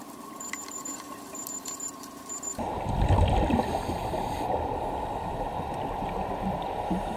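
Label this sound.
underwater ambience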